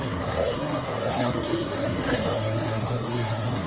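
Steady low mechanical hum of a pendulum thrill ride's drive running as the ride starts to swing, with people's voices and chatter over it.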